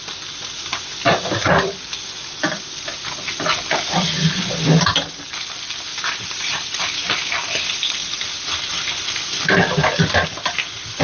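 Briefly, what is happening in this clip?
Black bream fillets sizzling in hot butter in a frying pan, with irregular taps and scrapes of a slotted spatula against the pan as the fish is basted.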